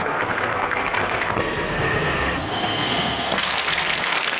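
A sustained hard blow of breath buffeting the microphone, a loud rushing, crackling noise, as pink jelly candy sticks are blown across a tabletop.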